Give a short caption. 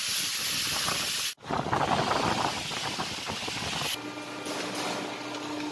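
Steady hissing machine noise in a sheet-metal shop, with the hydraulic press brake in use for bending stainless steel sheet.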